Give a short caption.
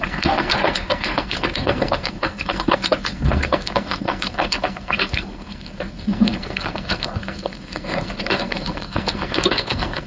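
Close-up eating sounds: crunching and chewing crisp, spice-coated fried enoki mushrooms and skewered foods, with dense crackling bites and wet mouth sounds.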